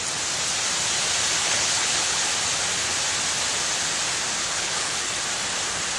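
A steady, even hiss, strongest in the high range, with no distinct crunches standing out.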